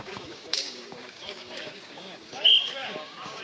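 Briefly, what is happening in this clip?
A basketball bouncing on a court during a streetball game, in irregular sharp knocks.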